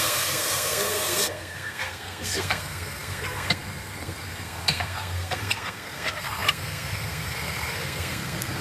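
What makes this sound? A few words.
frying food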